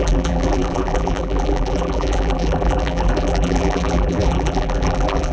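Electric anchor windlass hauling in the anchor chain: the motor runs steadily under a rapid clatter of chain links passing over the gypsy, with a low hum beneath.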